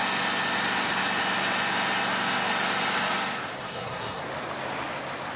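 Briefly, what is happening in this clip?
A fire engine running steadily, a constant droning hum over a broad rush of noise.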